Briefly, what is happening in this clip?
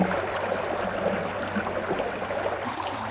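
Creek water running steadily through an aluminium gold-prospecting sluice box in a shallow stream.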